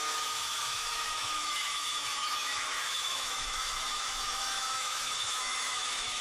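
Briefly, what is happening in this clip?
A power saw cutting steadily.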